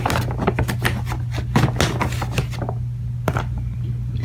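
Hands rummaging through balls of yarn in a plastic storage box: rapid rustling and light knocks of plastic, busiest in the first two seconds or so, then a few scattered knocks.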